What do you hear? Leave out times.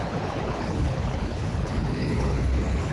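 Steady city street ambience: a low rumble of traffic.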